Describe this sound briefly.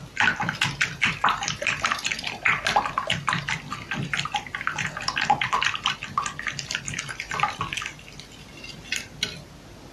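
Wire whisk beating an egg and kefir mixture in a ceramic bowl: fast wet clicking and slapping strokes.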